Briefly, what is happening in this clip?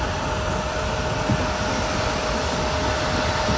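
Jet airliner climbing out after take-off.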